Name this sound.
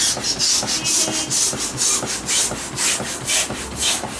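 air pump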